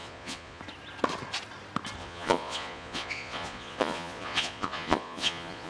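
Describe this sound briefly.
Tennis rally on a hard court.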